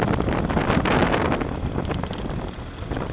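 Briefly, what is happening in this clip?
Motorcycle engine running under way, climbing in pitch as it accelerates, with wind rushing over the camera microphone.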